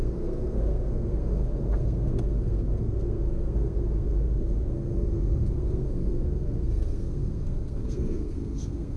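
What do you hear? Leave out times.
A car driving along a paved road, heard from on board: a steady, loud low rumble of engine and tyre noise.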